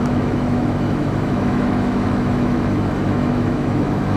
Altenessen - Süd, Essen, Deutschland - essen, zeche carl, backstage, refrigerators
In der Zeche Carl in der Künstlergarderobe. Der Klang der Kühlschränke.
At the backstage area of the cultural venue Zeche Carl. The sound of the refrigerators.
Projekt - Stadtklang//: Hörorte - topographic field recordings and social ambiences
Essen, Germany, 10 May 2014